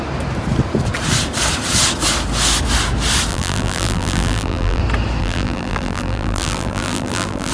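Weathered wooden fence boards scrubbed by hand with a scrubber soaked in sodium hydroxide stripper, to take off the old stain. The strokes go at about three a second, with a short break partway through.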